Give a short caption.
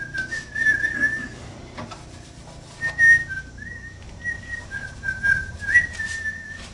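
A person whistling a tune, the notes stepping up and down in short phrases, with scattered clicks and knocks.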